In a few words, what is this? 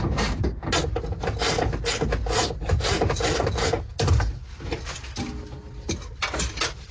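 mechanism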